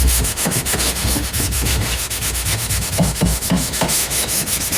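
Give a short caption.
150-grit sandpaper rubbed by hand back and forth along the wooden drawer rails of a dresser frame: continuous quick scratchy strokes of scuff sanding, with a few brief breaks.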